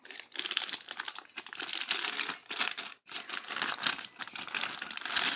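Plastic packaging crinkling and rustling as it is handled, in irregular bursts with a brief pause about three seconds in.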